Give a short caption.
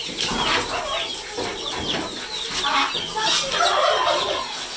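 Chickens calling: clucking mixed with many short, overlapping chirps that fall in pitch.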